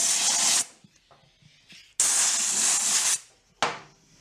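Compressed-air blow gun blasting in bursts: one ending about a second in, a second lasting about a second in the middle, and a short puff near the end, blowing dirt out of a tiller tire.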